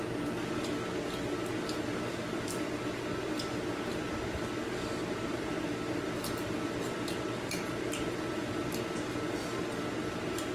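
Kitchen cooking sounds: scattered light clicks and clinks of utensils over a steady background noise.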